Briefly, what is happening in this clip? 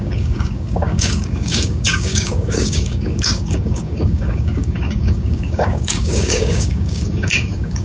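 Close-miked chewing of rice and curry: a string of wet mouth clicks and lip smacks at an irregular pace, a few of them louder.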